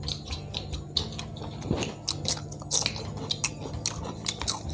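Close-miked eating sounds: crisp fried fish being torn apart by hand, bitten and chewed, with many small irregular crackles and crunches.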